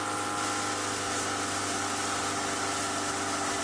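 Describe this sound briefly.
Motorboat's outboard motor running steadily at towing speed, its pitch shifting slightly a few times, over a steady rush of wind and water.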